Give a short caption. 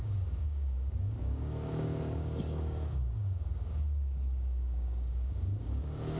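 Honda ADV150 scooter's single-cylinder engine running at low speed, its pitch rising and falling several times as the throttle is opened and eased off.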